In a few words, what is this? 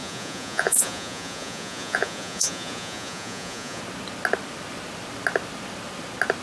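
computer mouse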